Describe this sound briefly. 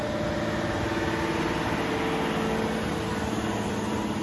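Case IH Quadtrac 470 tractor driving past.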